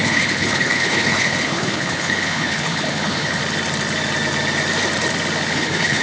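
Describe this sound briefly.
Yamaha VMAX1200's V4 engine running under way, heard from on the motorcycle.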